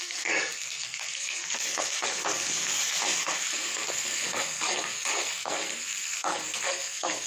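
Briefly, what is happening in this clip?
Chopped garlic, grated ginger and curry leaves sizzling in hot oil in a pan. They are stirred.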